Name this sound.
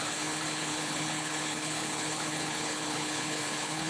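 chainsaw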